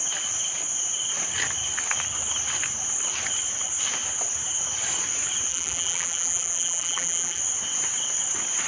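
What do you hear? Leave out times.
Steady high-pitched chorus of insects, with a fast even pulse, forms the ambience of the plantation. A few faint ticks and rustles come from hands pressing soil around freshly planted betel vine cuttings.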